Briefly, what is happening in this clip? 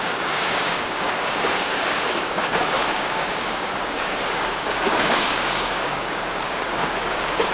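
Wind buffeting the microphone over open water, with waves washing.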